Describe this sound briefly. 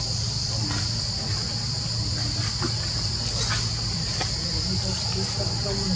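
Steady, shrill chorus of insects, a continuous high drone, over a low steady hum.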